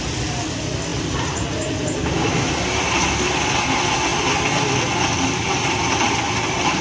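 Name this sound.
engine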